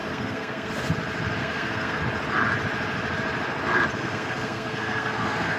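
A motor hums steadily at a constant pitch, with a sharp tap about a second in and two short blips about two and a half and four seconds in.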